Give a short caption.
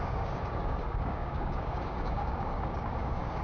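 Crawler bulldozer's diesel engine running steadily under load, with repeated metallic clanking from its steel tracks as it pushes and spreads dirt.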